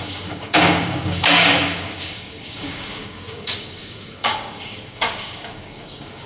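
Two loud hollow knocks from the plastic toilet flush tank being lifted off and handled, followed by three lighter clicks as the metal wall bracket is worked at.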